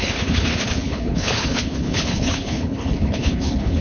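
Artificial fall leaf stems rustling and crinkling in irregular short bursts as they are handled and pushed into a floral arrangement, over a steady low rumble.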